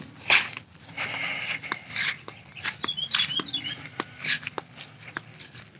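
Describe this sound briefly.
Footsteps on a grassy dirt path, with tall grass swishing and crunching as it brushes past, in an uneven walking rhythm.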